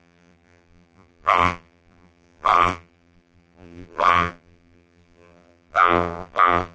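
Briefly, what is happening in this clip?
Small Yorkshire terrier barking at the television.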